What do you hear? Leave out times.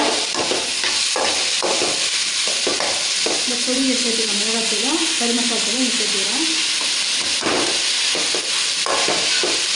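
Cauliflower sizzling as it fries in a metal wok while a perforated metal ladle stirs it, scraping and knocking against the pan over and over.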